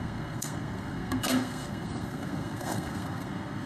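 A sharp small click about half a second in and a louder knock with a short rustle about one and a half seconds in, from small sewing scissors and notions being handled on a cutting mat, over a steady low room hum.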